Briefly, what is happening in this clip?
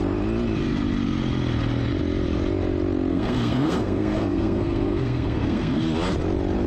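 Husqvarna FC 350 single-cylinder four-stroke motocross engine being ridden hard, revving up and down repeatedly as the rider accelerates, shifts and backs off through the track's jumps and turns.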